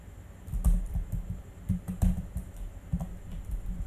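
Computer keyboard keys being typed: several separate key clicks with short pauses between them.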